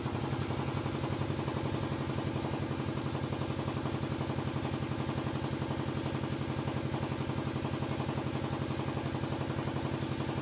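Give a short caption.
A small engine idling steadily, a constant low hum, with a few light metal clinks.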